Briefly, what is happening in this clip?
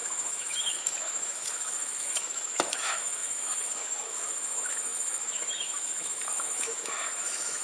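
Small wood fire crackling, with clicks and knocks as a stick pokes the embers.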